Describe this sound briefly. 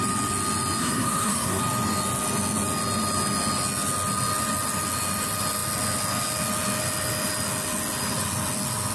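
BXJ-3S bamboo skewer sharpening machine running steadily, a constant machine whine of several steady tones over a broad hiss.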